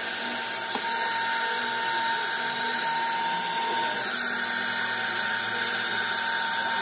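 Handheld hair dryer running steadily, a constant motor whine over rushing air, blowing hot air onto the plastic of a refrigerator's can dispenser to soften it.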